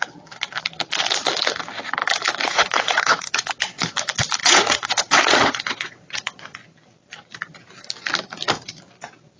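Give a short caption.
Foil wrapper of a 2015-16 Fleer Showcase hockey card pack being torn open and crinkled by hand.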